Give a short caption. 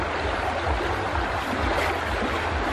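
River water flowing steadily, with a low rumble of wind on the microphone.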